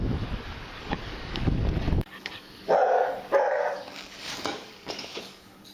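Wind buffeting the microphone cuts off abruptly about two seconds in. About a second later a dog barks twice, short and high-pitched, close together.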